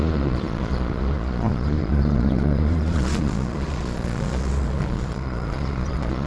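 A steady low engine drone, such as a distant motor or vessel engine, running under outdoor background noise.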